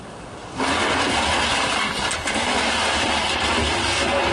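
Gloved hand digging through brittle biochar inside a steel drum: the charred wood crunches and rustles in an irregular, crackly rush that starts suddenly about a second in.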